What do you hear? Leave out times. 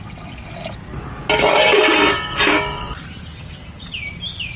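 Water poured from a steel jug into an earthenware pot, in two bursts.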